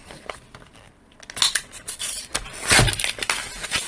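Hands tearing open and crinkling the packaging bag that holds an action figure's display stand. A quiet start, then a string of sharp tearing and crackling noises from about one and a half seconds in, loudest around three seconds in.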